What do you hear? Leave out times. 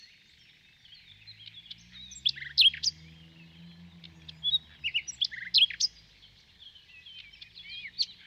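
Songbirds chirping and singing, many short chirps and fast trills from a recorded nature-sound backing track.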